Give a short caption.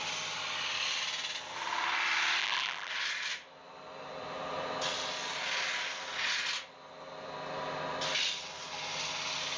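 CNC metal spinning machine forming a stainless steel cake pan: the forming roller presses and rubs along the spinning steel blank in repeated passes.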